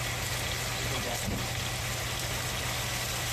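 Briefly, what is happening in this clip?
Steady frying sizzle from cabbage leaves hitting a hot pot of bacon fat, over a constant low hum. A few soft knocks as more leaves are dropped in and handled.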